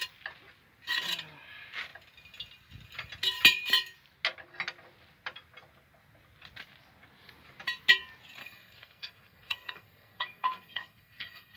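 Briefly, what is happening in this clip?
Steel hand tools clinking and knocking against an excavator's steel track undercarriage during a track chain guard repair: a wrench on a bolt and a long steel bar levering at the track chain.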